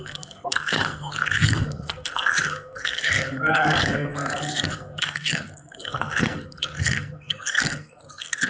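A mouthful of freezer frost being chewed up close, with crisp crunches about twice a second and one sharper crack about six seconds in.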